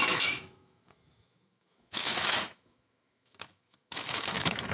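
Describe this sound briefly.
Roasting sunflower seeds rattling and scraping in a pan in four separate bursts, a dense clicking clatter.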